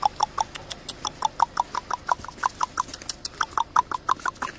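Rapid lip-kissing squeaks, about six a second with a short pause midway, made to call a dog over.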